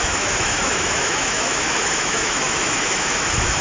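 Steady rush of shallow water spilling and splashing over a low ledge, an even wash of sound with no breaks.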